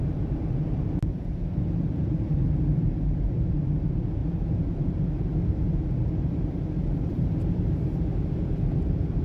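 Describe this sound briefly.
Steady low rumble of a car's road and engine noise heard from inside the cabin at highway speed.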